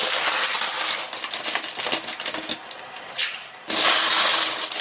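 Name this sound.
pasta pouring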